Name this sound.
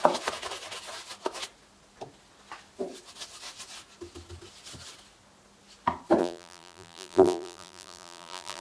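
paintbrush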